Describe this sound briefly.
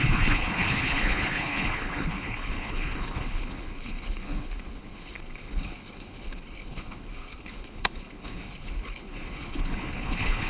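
Giant Glory downhill mountain bike descending a dirt trail: wind buffeting the helmet-camera microphone over the rattle of the bike and its tyres on loose dirt.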